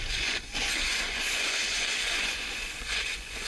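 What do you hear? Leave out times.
Snowboard sliding and turning on packed snow: a hissing scrape that swells and fades with each turn.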